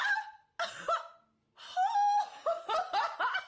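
A woman laughing and squealing with excitement in short high-pitched bursts: two separate ones about half a second and half a second in, then a quick run of them from about one and a half seconds in.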